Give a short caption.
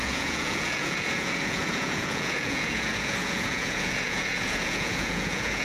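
Hyundai HL635L wheel loader's diesel engine running continuously, its note stepping up and down several times as the machine is driven and the bucket is worked to tip sand into a truck.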